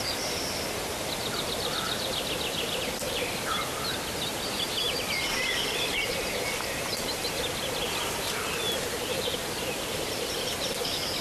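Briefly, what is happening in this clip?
Black grouse cocks lekking: a continuous low bubbling chorus, with other birds chirping and trilling higher above it.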